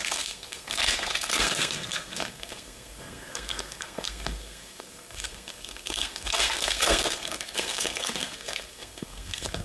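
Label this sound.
foil wrapper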